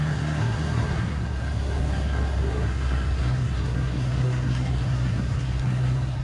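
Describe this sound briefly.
Can-Am side-by-side's engine running steadily under way, heard from inside the cab.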